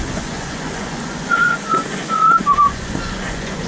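A person whistling a few short, wavering notes of a tune, clustered about halfway through. A sharp click comes near the end.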